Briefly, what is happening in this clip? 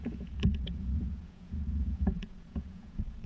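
Water sloshing against a GoPro dome housing bobbing at the waterline, with a low rumble and scattered small splashes and knocks on the housing.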